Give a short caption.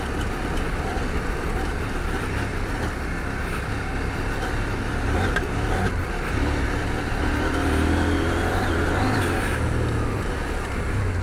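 CF Moto 800MT's parallel-twin engine running at a steady trail pace, its pitch rising and falling a little with the throttle, under a constant rush of wind and tyre noise on the dirt.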